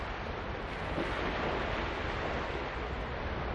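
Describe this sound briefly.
Small sea waves breaking and washing up a sandy, shell-strewn beach.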